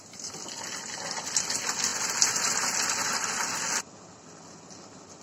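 Nihari stew poured into a pan of hot oil with fried onions and garlic, sizzling and spitting as the liquid hits the oil. The sizzle grows louder, then stops abruptly about three and a half seconds in, leaving a faint hiss.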